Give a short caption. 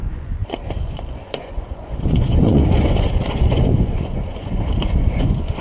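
Mountain bike riding down a dirt and rock singletrack: tyres rolling and crunching over dirt and stones, the bike rattling with many sharp clicks over bumps, and wind rumble on the microphone.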